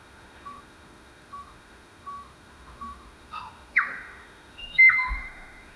Late afternoon at the Manson Nicholls Memorial Hut. Birdlife with occasional footsteps and domestic sounds.